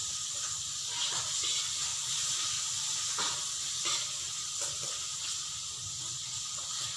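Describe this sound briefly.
Squid pieces sizzling in hot oil in an aluminium wok, a steady hiss, with now and then a short click or scrape of a metal spatula stirring them.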